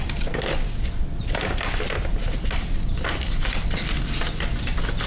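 Sheet of paper rustling and crinkling as it is handled, a run of irregular small crackles.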